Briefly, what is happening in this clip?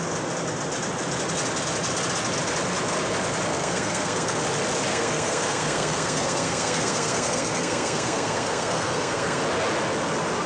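Several small winged sprint cars racing on a dirt oval, their engines running loud and continuous with no break, inside a covered arena.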